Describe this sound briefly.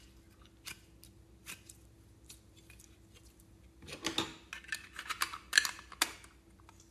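Plastic unicorn-shaped slime container clicking and crackling as it is pried apart and handled, with scattered sharp taps.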